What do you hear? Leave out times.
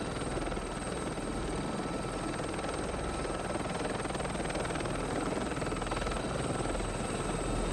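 Aérospatiale Gazelle helicopter, the Blue Thunder machine, running with rotor noise under a steady high turbine whine.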